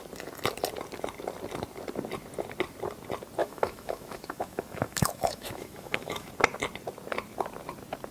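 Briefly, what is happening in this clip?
Close-miked eating sounds: a person biting and chewing rainbow crepe cake, with irregular sharp mouth clicks and smacks.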